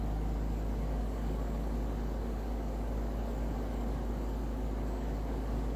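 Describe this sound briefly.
Steady drone of a paint spray booth's ventilation with the hiss of a compressed-air spray gun applying clear coat to polished alloy wheels. The low hum and hiss run on evenly, with no breaks.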